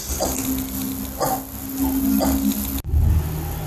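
Analogue alarm clock ticking about once a second over a faint steady hum. The ticking cuts off abruptly about three seconds in, leaving only a low hum.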